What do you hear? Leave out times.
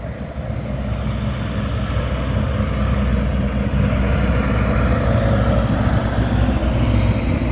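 Road traffic.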